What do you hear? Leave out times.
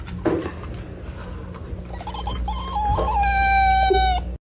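Domestic cat giving a drawn-out whining "eğeee" call.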